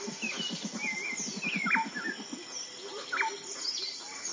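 Wild ambience: several birds calling with short sharp chirps and whistles over a steady high insect drone, with a rapid low pulsing animal call, about eight pulses a second, during the first two seconds or so.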